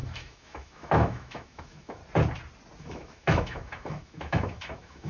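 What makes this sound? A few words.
thuds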